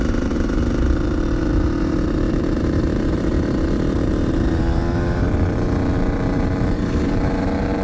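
Dirt bike engine running steadily at road speed, with wind rushing over the helmet microphone. About four and a half seconds in, the engine note briefly changes as the throttle is worked.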